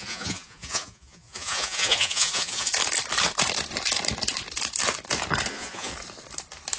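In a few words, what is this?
foil wrapper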